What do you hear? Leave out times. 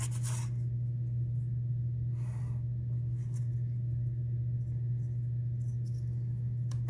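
White colored pencil drawing short straight strokes along a ruler on construction paper.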